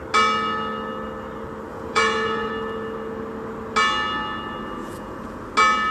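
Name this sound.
church bell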